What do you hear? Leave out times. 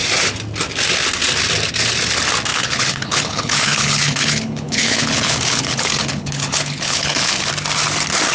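Aluminium foil crinkling and crackling as it is folded and pressed shut around a packet of fish fillets and vegetables, in handling bursts broken by a few short pauses.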